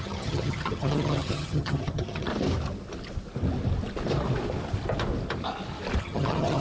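Wind buffeting the microphone in uneven gusts, over choppy sea washing and slapping against the side of a small fishing boat, with a few sharp knocks.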